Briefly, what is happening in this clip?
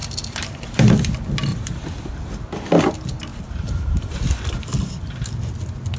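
Handling noise from an electrical outlet and its stripped wires being worked by hand against a wooden cabinet panel: small clicks and rustles.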